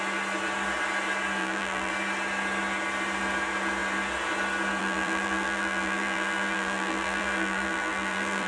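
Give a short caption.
Sieg X2.7L mini milling machine running with a steady motor whine while a quarter-inch end mill cuts along an aluminium block.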